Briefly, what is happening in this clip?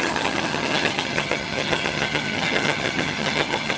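Freight train rolling past, its wagon wheels clicking rapidly over the rail joints, with a steady high-pitched squeal over the rumble.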